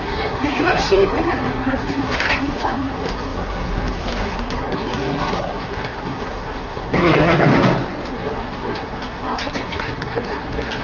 a man checking litterbin at Lasnamae shopping centre, Tallinn
litter bin, woman, kid
Tallinn, Estonia